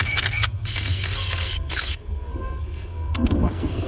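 Camera shutter clicking in quick bursts over a low, steady rumble.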